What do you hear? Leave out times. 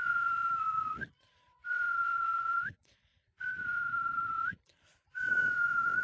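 Dog whining.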